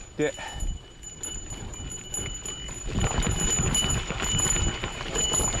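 Gravel bike climbing a rough, grassy trail: tyre rumble with irregular knocks and rattles from the bike over bumps, louder from about three seconds in.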